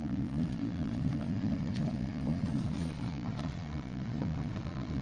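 Steady low rumble of a vehicle driving.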